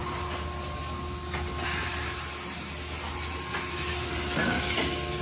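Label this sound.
industrial machine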